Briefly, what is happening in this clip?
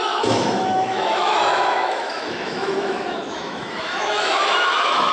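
Volleyball rally in an echoing indoor hall.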